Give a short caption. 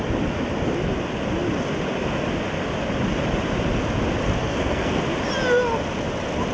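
Breaking surf and water washing and splashing around people wrestling in the shallows, with wind buffeting the microphone. A few short high cries glide down in pitch over it.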